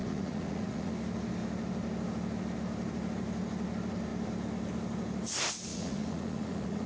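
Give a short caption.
Steady low hum and running noise of electric commuter trains at a station.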